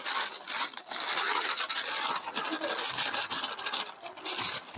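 Plastic flour packets rustling and crinkling as flour is shaken out of them into a metal bowl, a run of scratchy, irregular rubbing sounds.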